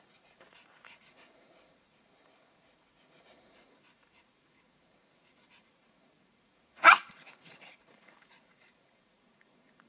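A pug mix barks once, loud and short, about two-thirds of the way through. Before and after it there are only faint, scattered small sounds.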